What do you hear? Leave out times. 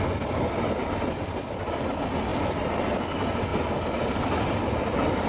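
A long coal train's wagons rolling past on a curve, with a steady wheel rumble and clatter. High wheel squeals come and go.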